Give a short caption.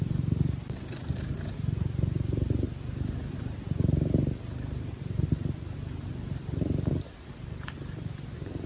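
A domestic cat purring close to the microphone.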